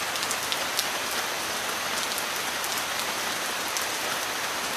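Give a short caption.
Steady heavy rain: a dense, even hiss of falling rain with scattered sharp drop clicks.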